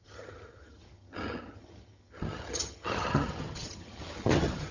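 A person breathing, several breaths in a row, with a short sharp click about three seconds in.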